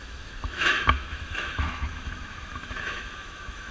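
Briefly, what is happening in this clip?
Outdoor street sound with scattered knocks and some low rumbling.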